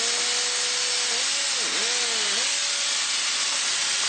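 Steady loud hiss with a humming tone that dips sharply in pitch several times and fades out about three seconds in. It is taken to be the power unit that drives the HYTORC hydraulic torque wrench on the flange bolts.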